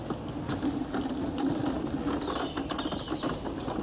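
Crunching and clicking of movement over a gravel and paved courtyard: a run of irregular small clicks over a low steady hum.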